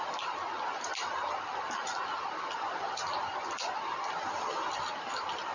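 A small dog crunching a puffed rice snack: a few short, sharp crisp crunches, the two loudest about a second in and about three and a half seconds in, over faint room hiss.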